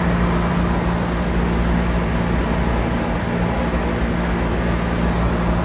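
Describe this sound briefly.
Steady mechanical drone of an underground bus tunnel, a constant low hum over rumble, from articulated buses standing at the platform with their engines and ventilation running.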